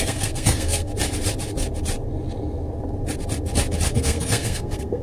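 Fresh ginger grated on a metal hand grater: quick, repeated scraping strokes, with a break of about a second a little past the middle.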